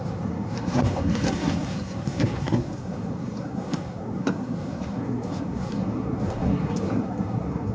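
One sharp knock about a second in, followed by a few fainter clicks, over a steady low rumble.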